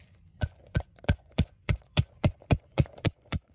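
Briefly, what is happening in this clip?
Wooden pestle pounding red chilies and garlic in a mortar.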